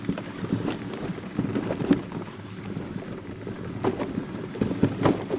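Bicycle riding down a steep, narrow dirt trail: the tyres crunch over the rough ground and the bike rattles, with irregular clicks and knocks from the bumps.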